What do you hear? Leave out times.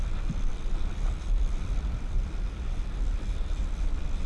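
Twin outboard motors running with the boat under way, their steady whine over the slap of water, with wind buffeting the microphone in uneven gusts.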